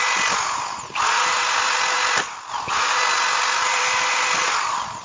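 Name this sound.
drill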